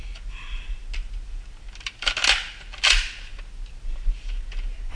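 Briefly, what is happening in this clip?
Irregular light clicks and knocks from a Nerf blaster and a body-worn camera being handled on the move.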